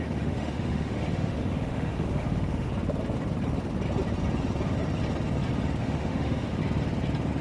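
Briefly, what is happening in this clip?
Small engine of a roadside sugarcane juice crusher running steadily.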